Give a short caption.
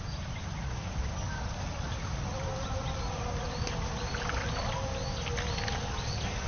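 Many short high chirps repeating over a steady low rumble.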